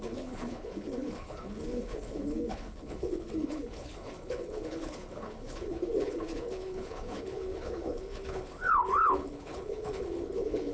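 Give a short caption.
Domestic pigeons cooing over and over, low rolling coos that overlap.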